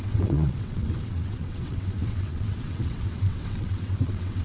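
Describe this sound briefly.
Heavy rain falling on a moving car, over a steady low rumble of road noise.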